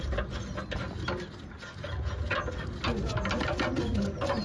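A long flathead screwdriver working the Phillips-head hose clamps on a UTV's intake adapters: scattered clicks and light metal scrapes as the tip seats and turns. A bird calls in the background.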